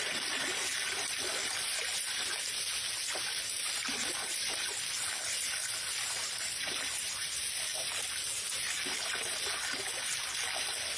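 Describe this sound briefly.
A thin stream of water from a hose nozzle running steadily into a plastic basin, trickling and splashing over a raccoon's paws as it rubs them in the flow.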